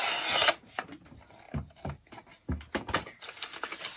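Cardboard-and-plastic toy box being handled: a brief rustling scrape, then a few light thuds and small clicks as it is turned over.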